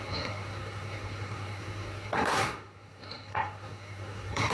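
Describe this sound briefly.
Metal tools and parts clinking and clanking against a small metal lathe as they are handled and set down: scattered sharp knocks.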